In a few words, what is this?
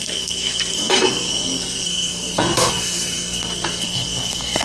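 refrigerator door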